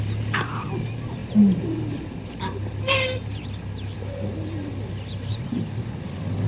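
Lion cubs mewing: a string of short, high cries, several of them sliding down in pitch, the loudest about one and a half seconds in.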